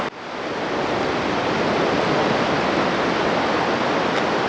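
Steady wash of surf breaking on a sandy beach. The sound drops out sharply about a third of a second in and swells back within the next second.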